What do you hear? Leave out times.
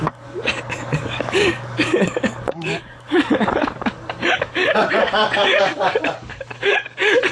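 Men laughing hard in bursts, with some talking mixed in.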